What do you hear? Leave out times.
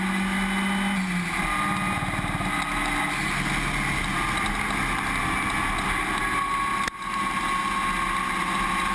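Race car engine running hard on track, its pitch climbing in long stretches and falling back several times.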